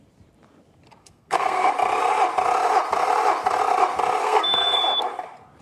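The electric starter cranks a Yamaha F225's V6 four-stroke engine over for about four seconds with a regular pulsing, and the engine turns over without firing. The fuel injection is unplugged and the throttle held open, because this is a compression test on one cylinder. A brief high squeal comes near the end of the cranking.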